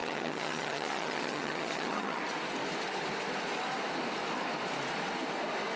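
Steady workshop noise: a constant rushing hiss with a faint hum underneath, unchanging throughout.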